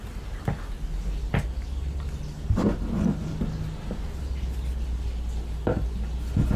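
Light handling noise: about half a dozen short taps and clicks as plastic action-figure parts are turned over, lifted and set down on a cutting mat, over a low steady hum.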